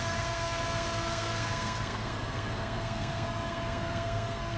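Turbocharged 302 V8 idling steadily: an even low rumble with a faint, steady high whine over it.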